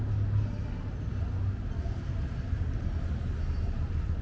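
City street traffic: a steady low rumble of engines and tyres from passing cars and buses.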